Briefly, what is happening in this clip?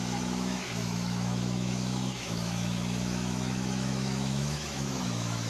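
Modified Swaraj 855 tractor's diesel engine working hard under heavy load as its wheels dig into sand.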